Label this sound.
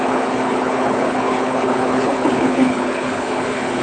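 freeze dryer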